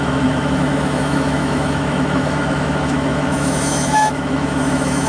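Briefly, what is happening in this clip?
Wood lathe running with a steady hum while a hand-held turning chisel cuts a small spinning zelkova spindle, giving intermittent scraping, hissing cuts.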